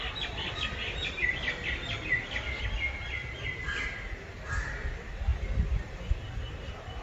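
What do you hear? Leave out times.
Birds calling.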